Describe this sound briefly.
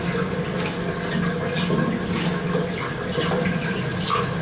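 Tap running steadily into a bathroom washbasin, with faint splashes and drips as hands are washed under it.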